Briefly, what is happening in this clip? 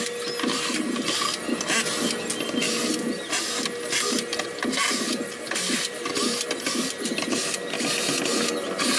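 Cordless drill/driver backing out the screws of a flat-screen TV's plastic back cover: the motor whirs in runs, with many short sharp clicks.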